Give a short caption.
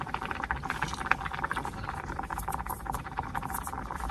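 Pot of rice and water coming to the boil, with faint, dense, fine bubbling and crackling.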